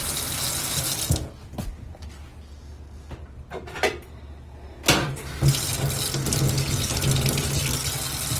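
Kitchen tap running into a sink, shut off about one and a half seconds in, then running again from about six to nine seconds. A few knocks fall in between, the loudest about five seconds in.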